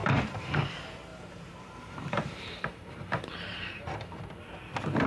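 Hand handling of a plastic toy car with a plush fox in it: a sharp knock just after the start, then a few lighter clicks and taps spread through the rest.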